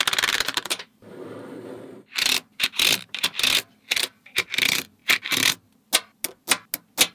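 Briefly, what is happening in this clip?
Small magnetic balls clicking sharply as they snap together one by one. Between the clicks come stretches of dense rattling scrape as rows of balls are shifted and a card is drawn across a sheet of them.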